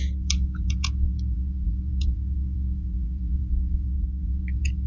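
A few scattered light clicks and taps of small steel gun parts being handled as the shotgun's fore end is fitted and its small screw put in, with a cluster about a second in and another near the end. A steady low hum sits beneath.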